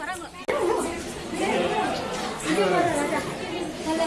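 People chattering, several voices talking over one another, with an abrupt cut to louder talk less than a second in.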